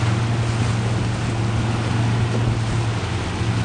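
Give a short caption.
Twin Mercury outboard motors running steadily at trolling speed, a constant low drone. The rush of the wake and wind on the microphone lie over it.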